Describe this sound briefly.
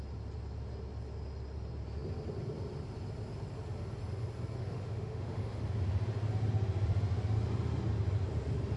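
Cabin sound on board a 2009 NABI 40-foot transit bus.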